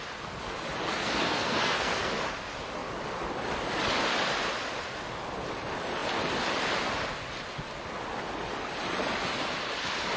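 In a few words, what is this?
surf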